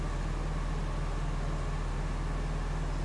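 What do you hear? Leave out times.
Crane running with a steady low mechanical drone as it lowers a tamping machine bogie frame onto its wheelsets.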